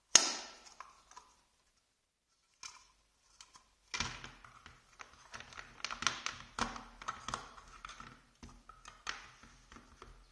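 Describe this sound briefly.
Large plastic building-block marble-run pieces being handled.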